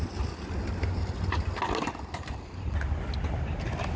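Skateboard wheels rolling over a concrete skatepark surface with a steady low rumble, with two sharp board knocks about one and a half seconds in.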